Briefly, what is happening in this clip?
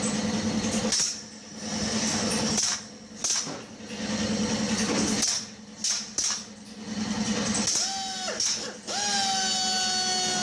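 Pneumatic drill of an auto-feed drilling rig running, with many short bursts of compressed air from the valves and feed cylinder as the rig cycles.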